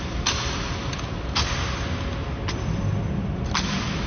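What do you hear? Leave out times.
Honour guard rifle and boot drill.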